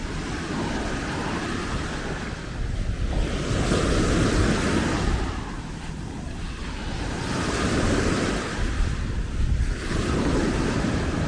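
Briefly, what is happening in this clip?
Sea waves breaking on a beach.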